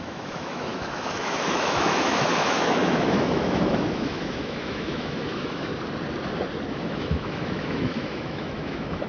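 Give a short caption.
Sea waves washing against shoreline rocks.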